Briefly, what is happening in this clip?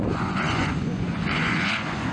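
MX2-class motocross motorcycles racing around the dirt track, several engines overlapping and revving up and down as riders accelerate and shift.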